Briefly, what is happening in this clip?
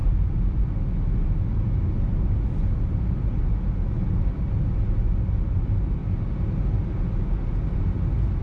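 Car on the move.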